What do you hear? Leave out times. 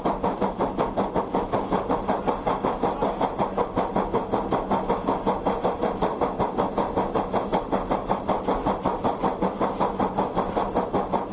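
Steam locomotive exhaust ("stack talk") from Hammond Lumber Co. No. 17, chuffing in a rapid, even beat as the engine works steadily along the track, heard from right beside the boiler.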